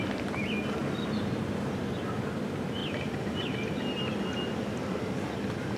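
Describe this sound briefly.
Outdoor ambience: a steady low rumble, with small birds chirping briefly several times.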